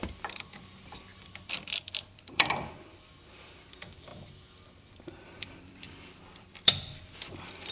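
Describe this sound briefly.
Hand ratchet clicking in short bursts as a socket wrench turns out the brake caliper bolts, with two sharper metal knocks along the way.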